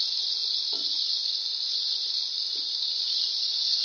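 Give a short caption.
Oil sizzling steadily in a steel pot of frying onions, tomatoes and ginger-garlic paste as they are stirred with a spatula.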